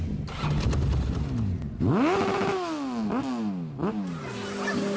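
Sports motorcycle engine revved hard several times, its pitch sweeping up and falling away with each blip, then held at a steady note near the end.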